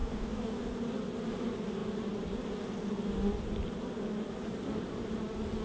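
A crowd of honey bees at a hive entrance buzzing in a steady, even drone. There is a brief low thump right at the start.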